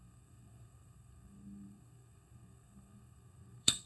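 Bestech Ascot folding knife's blade snapping shut into the handle: after near-quiet handling, the detent pulls the blade in with one sharp click near the end. A very positive snap, the sign of a strong detent.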